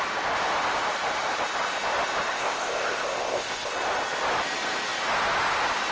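Wind rushing over the onboard camera of a ZOHD Drift FPV foam glider flying fast and low: a steady hiss that dips briefly about three and a half seconds in as the plane banks.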